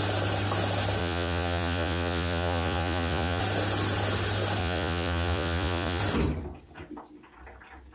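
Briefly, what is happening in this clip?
Haier washing machine's water inlet valve opening with a hum and water rushing into the machine.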